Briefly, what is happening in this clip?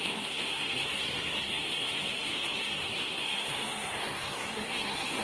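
Large band sawmill running, its blade cutting lengthwise through a big trembesi (rain tree) log with a steady mechanical noise.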